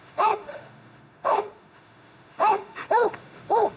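Basset hound barking: five loud barks, the first two about a second apart, then three quicker ones about half a second apart.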